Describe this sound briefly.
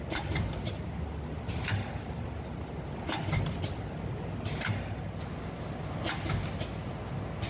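Automatic vertical pouch packing machine running, filling and sealing shisha tobacco pouches.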